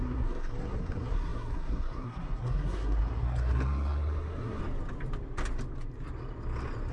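John Deere 7800 tractor's six-cylinder diesel engine heard from inside the cab, picking up from idle to about a thousand rpm as the tractor pulls away, with a rise in pitch about two seconds in. A few sharp clicks about five seconds in.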